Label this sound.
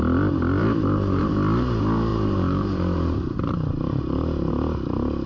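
ATV engine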